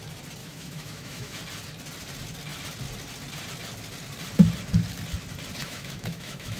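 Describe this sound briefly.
Steady room noise of a crowded briefing room.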